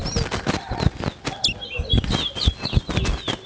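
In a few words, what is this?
finch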